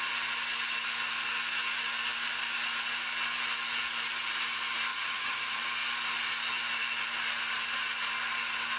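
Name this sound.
blender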